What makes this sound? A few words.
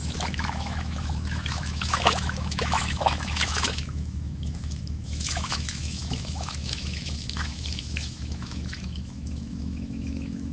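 water splashing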